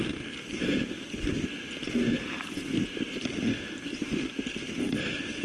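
Åsnes cross-country skis sliding and poles planting in cold, dry snow, a rhythmic scraping that repeats with each stride.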